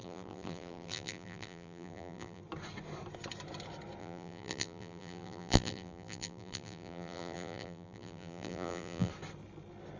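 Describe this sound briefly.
Small plastic building bricks clicking and clattering as they are handled and pressed onto a model.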